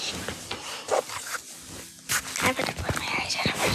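Phone being handled and repositioned: scattered knocks, taps and rustles against the microphone, with a soft, indistinct voice between them.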